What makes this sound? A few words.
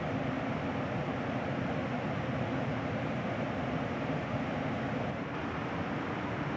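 river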